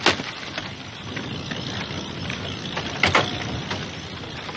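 Car door of a small Fiat 500 being unlatched and swung open: a sharp click about a third of a second in, then a quick double clunk about three seconds in, over a faint low rumble.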